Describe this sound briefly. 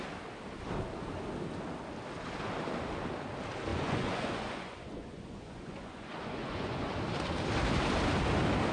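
Surf breaking on a sandy beach.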